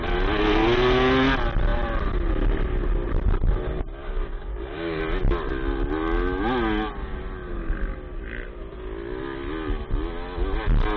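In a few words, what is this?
dirt bike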